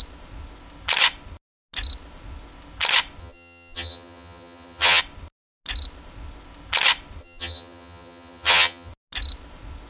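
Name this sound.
click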